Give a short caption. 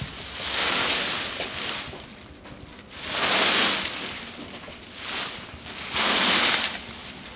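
A large twig broom sweeping dry corn stalks and leaves across a dirt yard.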